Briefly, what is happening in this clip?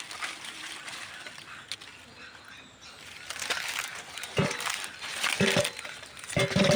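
Dry leaves crackling and rustling as a freshly caught fish is unhooked and handled on the ground.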